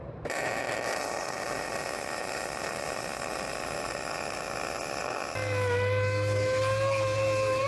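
Arc welding on a steel truck frame, a steady hiss. About five seconds in, an air-powered disc sander starts up on the fresh weld with a steady high whine.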